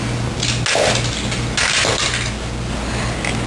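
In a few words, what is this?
play tent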